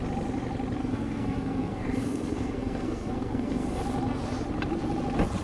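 Boat's outboard motor idling steadily while it holds the boat against the river current, with a light knock near the end.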